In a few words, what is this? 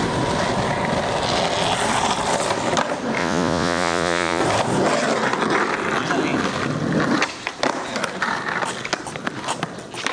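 skateboard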